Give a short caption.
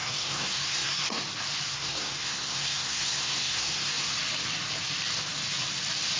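Rice vermicelli stir-frying in sauce in a stone-coated wok: a steady sizzle while it is tossed and stirred with a wooden spatula, with scattered scrapes and knocks of the spatula against the pan.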